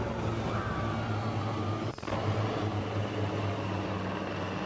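A formation of HAL Dhruv helicopters of the Sarang display team flying overhead, giving a steady low rotor thrum with turbine noise. The sound dips briefly about two seconds in.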